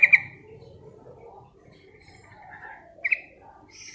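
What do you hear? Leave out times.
Female yellow-vented bulbul calling.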